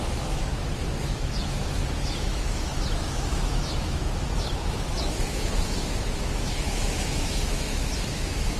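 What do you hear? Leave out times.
Rainy city street ambience: a steady rumble and hiss of traffic on wet roads.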